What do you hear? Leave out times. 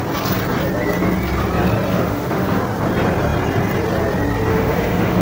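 A steady low rumble of background noise, with a few faint ticks.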